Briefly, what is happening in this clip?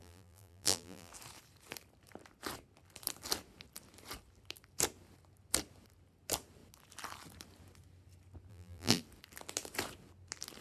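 Hands squishing, pressing and stretching a large mass of slime with small foam beads in it, giving irregular sticky pops, clicks and crackles in quick clusters.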